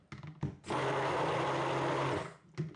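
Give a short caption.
Cuisinart Smart Stick immersion blender run in short pulses in cold-process soap batter to bring it to emulsion.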